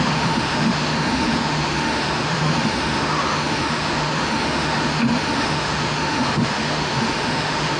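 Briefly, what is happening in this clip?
A steady low hum with a faint high tone over hiss, broken by a few brief knocks.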